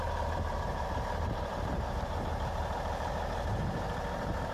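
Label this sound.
truck engine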